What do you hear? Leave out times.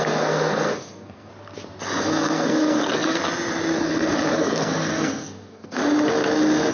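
Hand-held immersion blender puréeing onion soup in a pot.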